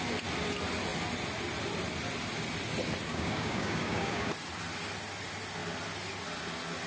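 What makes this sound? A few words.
overlock machine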